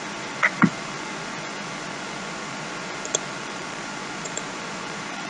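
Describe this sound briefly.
Computer mouse button clicks in near silence.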